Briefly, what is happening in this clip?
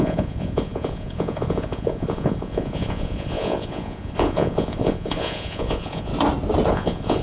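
Irregular clicks, knocks, metal clinks and rubbing from hands handling metal parts inside a desktop PC case while an NVMe-to-PCIe adapter card is fitted into a PCIe slot.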